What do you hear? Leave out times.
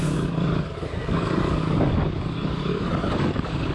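Motorcycle engine running, its revs rising and falling unevenly.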